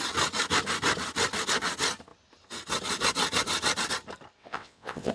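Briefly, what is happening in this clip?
Coconut flesh being grated by hand on a grater: quick, even rasping strokes in long runs, broken by short pauses several times.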